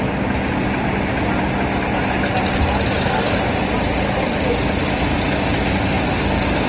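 An engine running steadily at idle, a constant hum over a noisy background, with faint voices.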